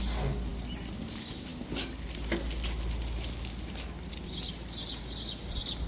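Footsteps on wet pavement at a steady walking pace, a soft splashy step about two to three times a second. A low rumble fades out over the first half.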